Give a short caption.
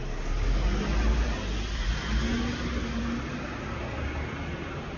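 City street traffic: a large coach bus pulls past close by.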